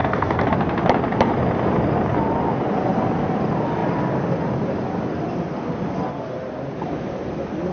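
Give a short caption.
Dense, continuous automatic gunfire from many weapons at once, a crackle of overlapping shots and bursts with no real pause.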